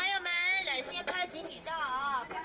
Imperor Secretary Gradens, Suzhou, general ambients and tour guides with megaphones